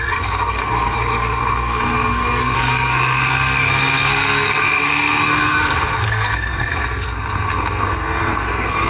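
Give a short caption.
Mazda RX-7 FD's twin-turbo rotary engine heard from inside the cabin at track pace, its note rising again and again as the car drives through corners.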